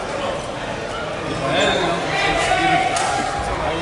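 Crowd chatter: several people talking at once in a large, echoing room, with no single voice standing out.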